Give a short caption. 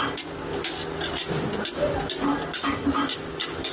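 Hand hammer striking sheet steel: a quick, uneven run of sharp metal-on-metal taps as a plate is driven into the top of a steel muffler tube.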